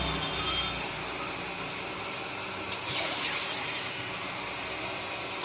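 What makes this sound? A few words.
frying oil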